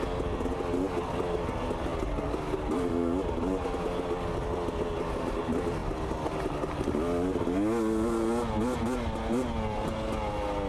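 2022 KTM 250 XC single-cylinder two-stroke engine under way on rough trail, its revs rising and falling with the throttle, with a run of quick up-and-down revs about seven and a half seconds in. The engine is freshly tuned at its air bypass screw and power valve screw.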